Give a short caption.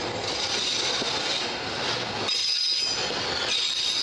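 Tarpaulin-covered freight wagons rolling past close by, a steady rumble and clatter of wheels on rail with high-pitched wheel squeals that come and go.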